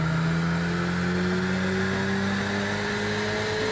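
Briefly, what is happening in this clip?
Hyundai i30N's turbocharged four-cylinder engine on a dyno pull under full load, its GPF replaced by a straight-through delete pipe.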